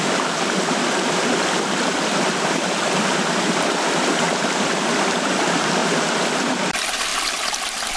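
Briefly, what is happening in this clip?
A mountain stream flowing: a steady rush of water heard in separate cut shots.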